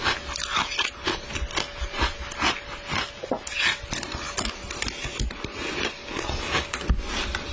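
Shaved ice being chewed, a rapid run of crisp crunches several a second. Near the end, a metal spoon scoops and scrapes through the ice in a plastic tub.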